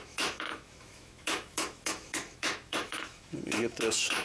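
Hand hammer striking a hot drawknife blade, mild steel with a forge-welded W1 tool-steel edge, on a steel anvil: sharp metallic blows. A few blows are followed by a pause of about a second, then a steady run of about three to four blows a second. These are light blows straightening out the blade's bevel.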